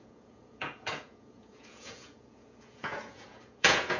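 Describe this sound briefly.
A metal baking sheet being picked up and handled on an electric stovetop: a series of separate clanks and knocks.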